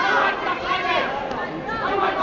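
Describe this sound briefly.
Overlapping chatter and calls from several voices at once, echoing in a large sports hall.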